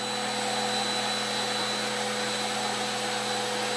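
Snapmaker 2.0 3D printer running as it homes its X, Y and Z axes after a print is started: a steady whirring hum with a thin steady whine over it. It comes on right at the start and holds even.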